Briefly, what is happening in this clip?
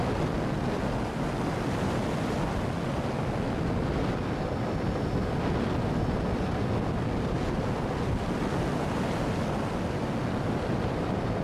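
Wind rushing over the microphone of a camera mounted on a foam RC plane in flight: a loud, steady roar of air noise. A faint high whine from the plane's motor comes and goes.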